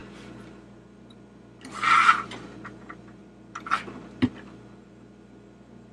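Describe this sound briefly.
Small handling noises on a workbench: rustles and knocks as a soldering gun is picked up and its tip is brought to a circuit board.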